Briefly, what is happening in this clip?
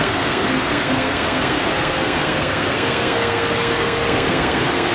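Waterfall: the steady, even rush of falling water.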